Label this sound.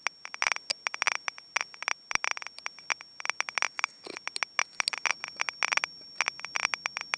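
radiation detector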